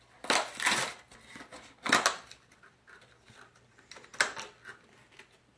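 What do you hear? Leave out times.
Packaging of a Majorette diecast toy truck being torn open and handled: several short bursts of rustling and ripping.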